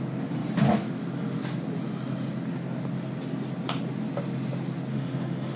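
Light knocks and clicks as a sushi chef handles utensils and food at the counter, the loudest about a second in, over a steady low hum.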